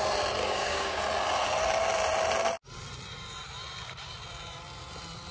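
A small motor whining steadily over a loud rushing noise, cut off abruptly about two and a half seconds in; a much quieter hum follows.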